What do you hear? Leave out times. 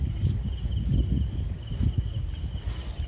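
Insects chirring in a steady, evenly pulsing high trill over a louder, irregular low rumble.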